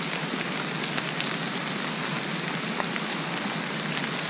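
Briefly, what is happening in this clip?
Steady heavy rain falling, an even hiss with a few sharp ticks of single drops scattered through it.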